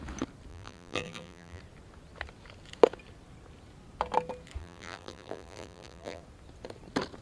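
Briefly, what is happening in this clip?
Rummaging in a fabric backpack and setting things down on stone: rustling, with scattered sharp knocks and clinks as a drinks can, a glass and a plastic box are put down.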